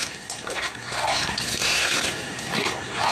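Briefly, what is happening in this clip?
Water poured from a jug into an aluminium bowl of wild mushrooms, splashing and trickling in several surges as the pour comes and goes.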